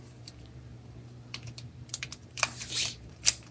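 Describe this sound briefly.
A LEGO minifigure blind bag's plastic wrapper being handled and torn open by hand.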